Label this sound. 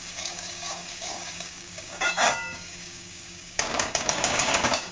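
stir-frying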